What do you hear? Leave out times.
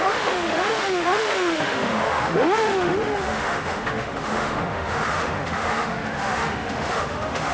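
Motorcycle engines being revved.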